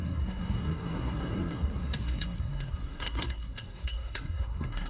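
A metal fork scraping and clinking against a plate, with several sharp ringing clinks in the second half, over a steady low rumble.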